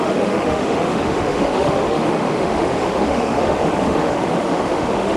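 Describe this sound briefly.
Shallow, rocky river rushing over stones: a steady rush of water.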